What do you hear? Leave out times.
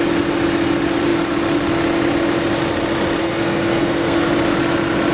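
Volkswagen Tiguan 1.4 TSI petrol engine running steadily, heard close up in the engine bay as a loud, even rush with a steady low hum.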